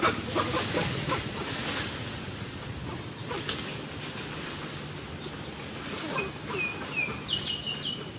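Dry leaf litter rustling and crackling in short bursts, with a few quick falling high chirps near the end followed by one briefly held high note.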